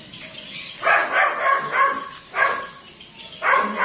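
Dog barking repeatedly in short barks, starting about a second in, with a brief pause in the middle.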